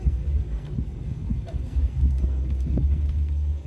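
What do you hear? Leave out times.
A claw hammer striking a husked coconut.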